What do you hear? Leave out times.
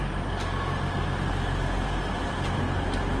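Northern Class 150 Sprinter diesel multiple unit running slowly over pointwork, its underfloor Cummins diesel engines droning steadily, with a few brief sharp clicks.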